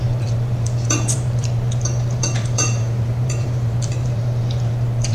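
A fork clicking and clinking lightly against a plate, with scattered small eating clicks, over a steady low hum. The clearest clinks ring briefly, about a second in and again near three seconds.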